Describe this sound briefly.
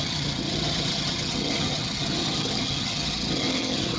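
Yamaha YZ450F single-cylinder four-stroke dirt-bike engine running under way, its revs repeatedly climbing and dropping back, with a steady rush of wind over the microphone.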